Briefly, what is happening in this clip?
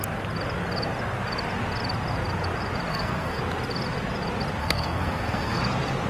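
Freight train in a rail yard: a steady low rumble of rolling cars and engine noise.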